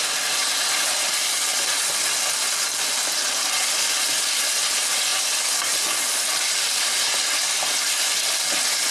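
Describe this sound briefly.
Chicken strips and chopped onion sizzling in butter in a black enamel pan, stirred with a wooden spoon that scrapes and taps now and then; the chicken is being browned until it loses its raw colour. The sizzle is steady.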